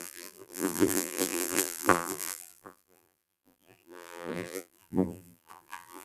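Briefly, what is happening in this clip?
Sealed trading-card boxes being unwrapped and opened by hand: plastic wrap tearing and crinkling, with cardboard lids and foam inserts handled, in short separate bursts and two longer stretches of rustling.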